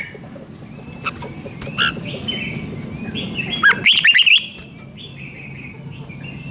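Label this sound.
bulbul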